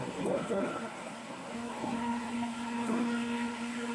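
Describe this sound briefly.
Seibu 2000 series electric train running, heard from inside the car: steady whines from the traction motors and gears at several pitches, with rail-joint clicks.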